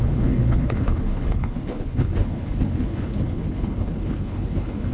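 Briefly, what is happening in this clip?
Cabin noise of a 2017 Toyota 4Runner with its 4.0-litre V6 driving on a dirt road in high-range four-wheel drive.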